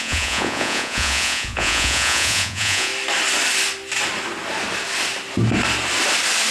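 Dry soybean meal and flour being stirred together in a bucket: repeated, uneven scraping swishes as the powdery mix is worked over.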